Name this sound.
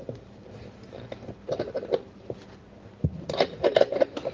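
handling noise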